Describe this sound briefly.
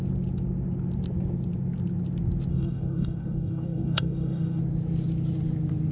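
Steady low hum of a motor on the boat over a low rumble.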